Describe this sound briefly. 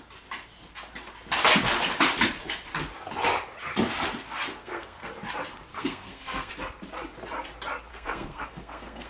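A boxer and a pit bull puppy play-fighting, with dog vocal noises and claws scrabbling on a hardwood floor in irregular bursts.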